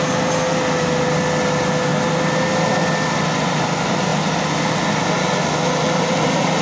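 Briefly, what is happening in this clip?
Engine of a 4x4 off-road vehicle running steadily at low speed close by, a constant unchanging hum with no revving.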